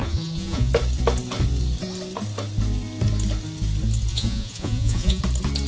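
Chopped garlic and onion sizzling in hot oil in an aluminium pot, with a wooden spoon stirring and now and then knocking against the pot. A low drone runs underneath.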